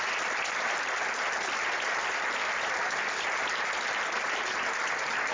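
Audience applause at a theatre curtain call, steady and unbroken, with the cast on stage clapping along.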